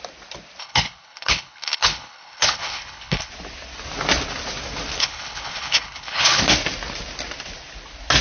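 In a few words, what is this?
chopping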